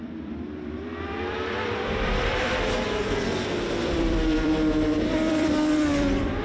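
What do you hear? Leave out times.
Superbike engines at high revs passing by a trackside microphone.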